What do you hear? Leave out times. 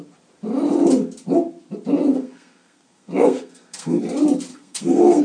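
A dachshund giving a run of about ten short, low-pitched barks and grumbling calls.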